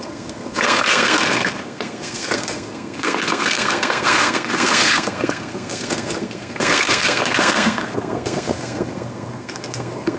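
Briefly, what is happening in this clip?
Kitchen food-prep sounds: first light clicks and taps of a spoon against a small glass bowl as a seasoning sauce is mixed.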